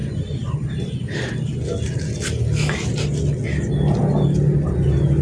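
A cat chewing and tugging at a weed stem, with a few faint short crunches, over a steady low rumble that grows slightly louder toward the end.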